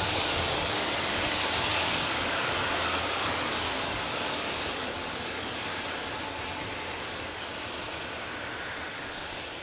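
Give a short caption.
Boeing 757-200 jet engines at taxi power.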